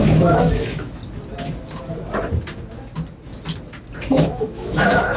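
Low voices murmuring at first, then a quieter stretch with a few faint sharp clicks of coins being handled, and voices rising again near the end.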